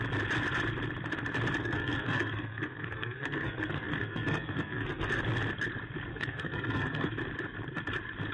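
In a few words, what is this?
car engine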